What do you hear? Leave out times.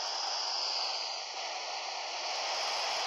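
Steady FM static hiss from a Kenwood dual-band handheld transceiver's speaker, tuned to the International Space Station's voice downlink: a gap in the transmission, with no voice coming through the noise.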